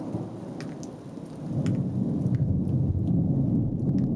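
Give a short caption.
Thunder rolling over steady rain.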